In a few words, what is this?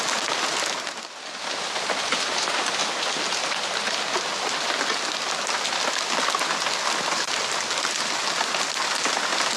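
rain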